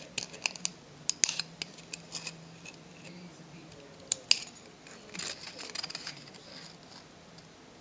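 Scissors cutting the thin aluminium wall of a soda can: a run of sharp snips as the blades close, two loud ones about four seconds in, then a denser stretch of cutting a second later.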